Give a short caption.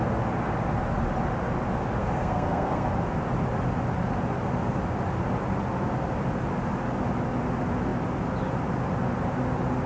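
Steady low drone of distant engine noise.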